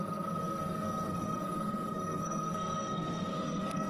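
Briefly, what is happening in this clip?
Bell 206 JetRanger helicopter running, heard from inside the cabin: a steady turbine whine of several constant tones over a loud rotor and gearbox rumble.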